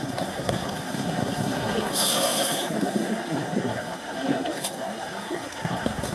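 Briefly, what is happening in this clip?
Scuba diver breathing through a regulator underwater: short hissing inhalations alternating with longer bubbling exhalations, about five breaths.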